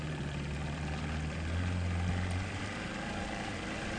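Motorboat engine running steadily while towing a tube, a low hum that eases a little about two-thirds of the way through.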